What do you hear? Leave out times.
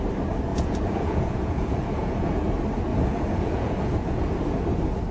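Stockholm Metro C20 train running along the line, heard from inside the car. A steady rumble of wheels and running gear, with a few short clicks and squeaks.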